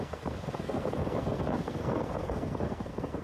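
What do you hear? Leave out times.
Kenworth T909 quad roadtrain pulling away, its bulk trailers rolling past close by, with heavy wind buffeting the microphone.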